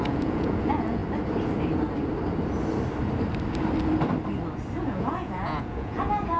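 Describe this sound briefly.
Interior running noise of a Keisei 3000-series electric train at speed: a loud, steady rumble of wheels on rail and running gear, heard from inside the passenger car.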